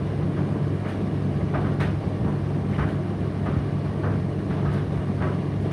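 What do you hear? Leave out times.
Indesit IDC8T3 condenser tumble dryer running: a steady motor and fan hum, with irregular light clicks and knocks as the load tumbles in the drum.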